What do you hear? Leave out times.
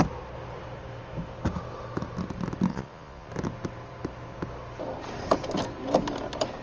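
Light scattered clicks and taps of hands handling cables and a plastic floor panel under a boat's dash console, over a low steady hum.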